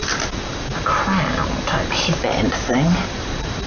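A woman speaking very quietly, almost in a whisper, with faint rustling from a small toy accessory in her hands.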